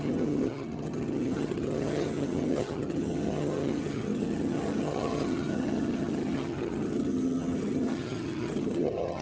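Dirt bike engine ridden hard on a rough trail, the revs rising and falling every second or so as the throttle is worked on and off. Near the end the revs climb steeply as the bike crashes.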